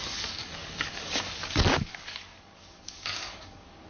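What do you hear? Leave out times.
Scattered knocks, clicks and clatter in room noise.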